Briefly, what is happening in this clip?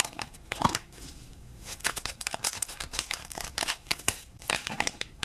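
Plastic snack bags crinkling and crackling in the hands as pet-treat pouches are handled and opened. Dense irregular crackles run throughout, with a few longer swishes.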